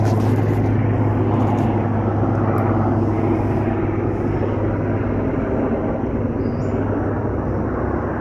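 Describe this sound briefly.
A steady low drone, like a distant engine, runs throughout.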